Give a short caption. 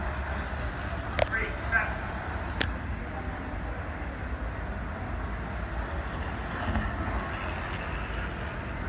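Indoor velodrome hall ambience.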